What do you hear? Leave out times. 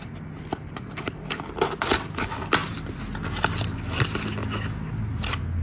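Small cardboard toy-car box being opened, with a few sharp snaps and clicks.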